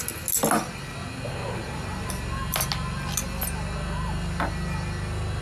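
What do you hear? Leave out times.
A few sharp clicks and light clinks over a low steady hum.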